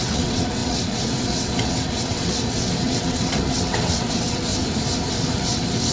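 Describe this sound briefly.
Mutton frying in a shallow steel pan over an open fire, with a loud, steady sizzle that starts abruptly and holds evenly throughout.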